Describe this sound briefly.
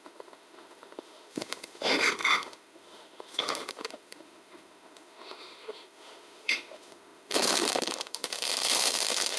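Food wrapper crinkling close to the microphone: a few short rustles.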